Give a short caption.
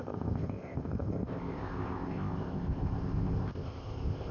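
Wind buffeting the microphone.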